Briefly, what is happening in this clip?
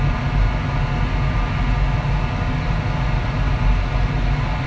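Steady, loud mechanical roar of a restaurant kitchen's wok station, with a deep rumble and a constant hum of several steady tones that does not change.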